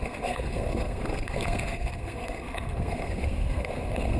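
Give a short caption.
Mountain bike riding fast down a dirt forest trail: a steady rush of tyre rumble and wind, with frequent small knocks and rattles from the bike over the rough ground.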